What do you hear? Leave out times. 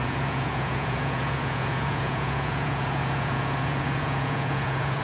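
John Deere row-crop tractor's diesel engine idling steadily.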